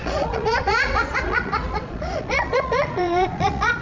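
People laughing in quick bursts of short giggles.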